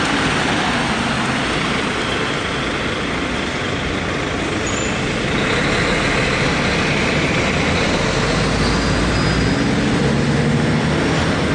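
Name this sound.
siren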